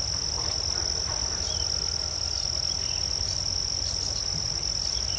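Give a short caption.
Crickets trilling in one steady, unbroken high-pitched tone, over a low rumble, with a few faint short chirps.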